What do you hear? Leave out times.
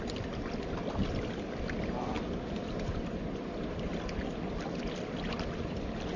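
Steady wind rumbling on the microphone, with water lapping against the shoreline boulders.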